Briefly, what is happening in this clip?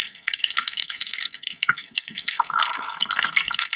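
Underwater reef ambience: a dense, steady crackle of tiny clicks.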